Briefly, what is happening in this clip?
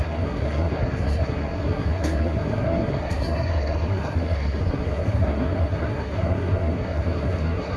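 Interior of a low-floor electric city bus driving at steady speed: a constant low road rumble with a steady whine over it, and no engine note.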